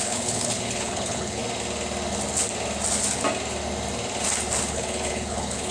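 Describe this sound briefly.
Hand-built cotton candy machine running: the motor spinning the sugar head with a steady low hum and fast rattling pulse.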